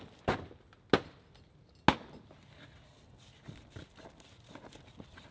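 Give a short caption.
A long wooden pole striking a stretched plastic tarp.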